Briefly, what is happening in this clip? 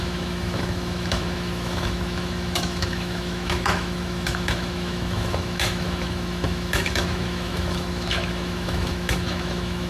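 Balls of gamat deep-frying in oil in a nonstick frying pan, a low sizzle, as a perforated metal skimmer stirs them, clinking and scraping against the pan at irregular moments. A steady low hum runs underneath.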